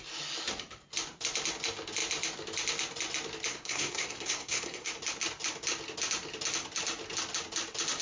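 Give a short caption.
1959 Remington Quiet-Riter Eleven portable typewriter being typed on steadily.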